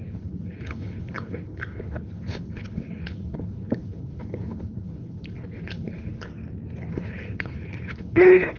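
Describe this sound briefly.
A person chewing chocolate close to the microphone, with many small sharp clicks from the mouth throughout.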